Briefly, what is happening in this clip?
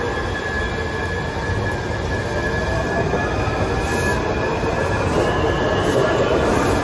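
Washington Metro Red Line train pulling out of the station and accelerating away, its motor whine rising in pitch over a wheel and track rumble.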